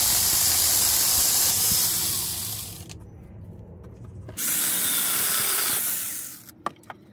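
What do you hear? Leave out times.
Angle grinder fitted with a chainsaw bar and chain, sawing through logs.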